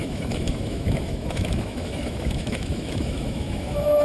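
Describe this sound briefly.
Steady wind rush on the microphone together with the rolling and rattling of a mountain bike on a dirt forest trail, with occasional small knocks.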